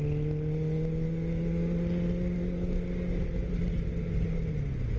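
Suzuki Katana 600's inline-four engine pulling in gear while riding, its pitch climbing slowly, then dropping near the end, with low wind rumble.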